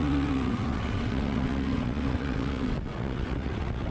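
Motorcycle riding along, with wind rushing over the microphone and a steady engine tone that dips in pitch about half a second in, holds, then drops away about three seconds in.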